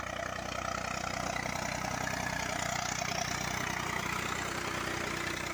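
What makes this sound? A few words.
tractor engine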